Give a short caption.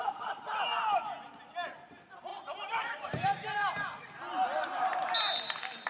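Several men's voices shouting and calling out over one another during a football match, with a few sharp thuds between the calls.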